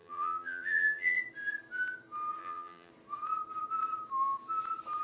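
A person whistling a short tune. The notes climb step by step and then fall back, break off briefly about two and a half seconds in, then go on with a few more notes at a lower pitch.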